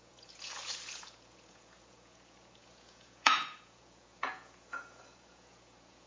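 Apple cider vinegar poured from a stainless measuring cup into a pot, a brief pour about half a second in. Then a sharp metallic clink as the steel measuring cup is set down on a wooden cutting board, followed by two lighter metal clinks.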